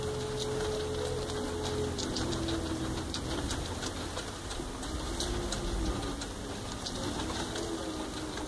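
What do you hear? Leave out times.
Guinea pig chewing hay and plant leaves: faint, irregular crisp clicks.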